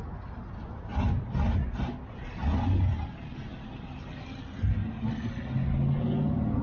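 Car engines running as cars cruise past, with three quick loud rev blips about a second in and two more shortly after. Near the end an engine accelerates, its pitch rising and its sound growing louder.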